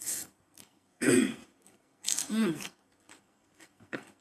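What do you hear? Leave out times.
A woman's series of short vocal sounds and breaths while eating rice with chilli by hand, with some chewing.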